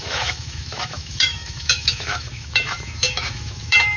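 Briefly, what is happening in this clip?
A metal cooking utensil stirring and scraping in a metal pot, with a dozen or so irregular, sharp, ringing clanks against the metal, over a steady low rumble.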